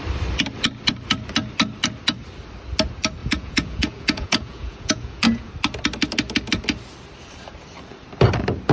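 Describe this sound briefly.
A metal hand tool tapping repeatedly on a BMW's ABS hydraulic unit.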